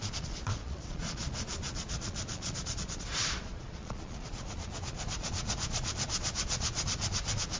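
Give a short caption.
An Arteza coloured pencil shading on paper: a continuous, quiet scratching of quick back-and-forth strokes as the green pencil layers colour into a background, with a few brief clicks now and then.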